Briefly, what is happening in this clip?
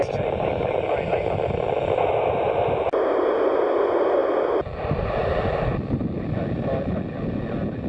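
AO91 amateur satellite FM downlink on two metres, heard through a Yaesu FT-817's speaker: a steady rushing hiss with weak, garbled voices of amateur stations breaking through the noise.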